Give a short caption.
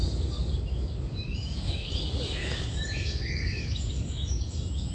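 Songbirds singing, a busy mix of short, varied high twittering phrases that go on throughout, over a steady low rumble.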